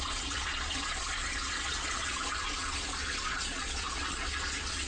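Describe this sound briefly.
Backed-up sewage water rushing through a manhole chamber and away down the drain as the blockage clears: a steady gush of flowing water.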